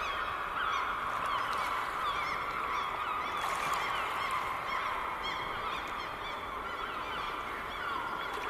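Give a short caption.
A large flock of birds calling: many short, overlapping calls keep up a steady chorus with no pauses.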